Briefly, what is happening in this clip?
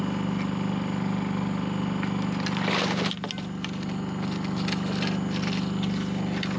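Portable generator running steadily.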